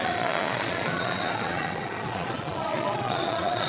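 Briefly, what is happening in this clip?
Basketball game in a gymnasium: a ball bouncing on the hardwood court amid voices of players and spectators, echoing in the large hall, with several brief high-pitched squeaks or tones.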